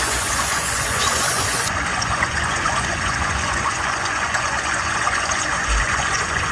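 Waterfall rushing steadily, an even wash of falling water. Its hiss thins about one and a half seconds in, and it cuts off abruptly about a second before the end.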